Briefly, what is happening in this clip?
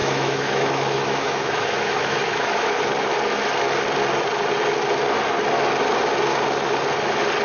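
Agusta A109 rescue helicopter hovering close by: its twin turbines and rotor run steadily, with a thin high whine on top. The sound neither rises nor falls.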